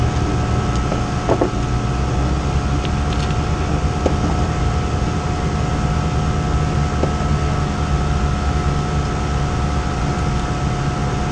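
A micro sprint's Yamaha R6 inline-four motorcycle engine idling steadily with the car at rest, with a few faint clicks.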